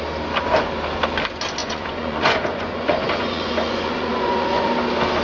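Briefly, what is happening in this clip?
Doosan DX180 LC excavator's diesel engine running steadily under work, with irregular knocks and cracks as the bucket digs into the ground.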